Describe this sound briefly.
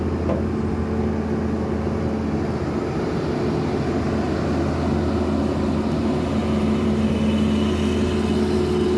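1996 John Deere 892 ELC excavator's diesel engine running steadily.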